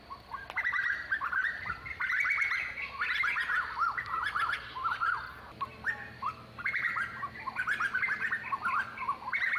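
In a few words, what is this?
bird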